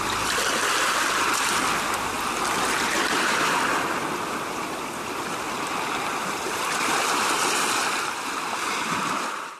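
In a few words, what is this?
sea waves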